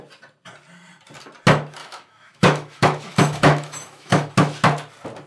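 Banging on a wooden door: one knock, then a fast, irregular run of about nine loud knocks.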